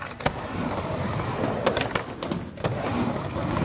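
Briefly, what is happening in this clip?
Skateboard wheels rolling steadily across a mini ramp, with several sharp clacks as the board hits the ramp's lip and transitions.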